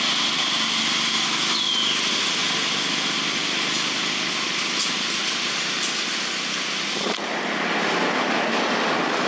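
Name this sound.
vehicle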